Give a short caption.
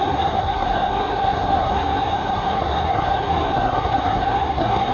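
EGO CS1800 cordless electric chainsaw spinning up and cutting steadily through a large log: a high, even motor whine over the rasp of the chain in the wood.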